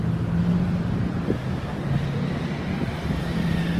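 City street traffic: vehicle engines running with a steady low hum under a haze of road noise, and a faint, slowly falling whine near the end.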